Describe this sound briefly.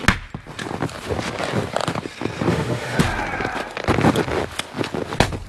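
Axe and hatchet chopping firewood.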